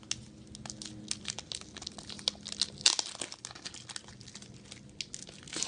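Thin clear plastic bag crinkling in irregular sharp crackles as a stack of trading cards is worked out of it, with a louder crackle about two and a half seconds in.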